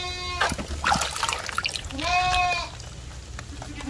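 A goat bleating twice, each call about half a second to a second long with a short rise in pitch at its start, and a third call beginning near the end. Light splashing and handling of water balloons can be heard between the calls.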